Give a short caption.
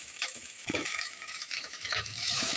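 Chopped onions sizzling in hot oil in a metal pan, stirred with a wooden spoon that scrapes and knocks against the pan.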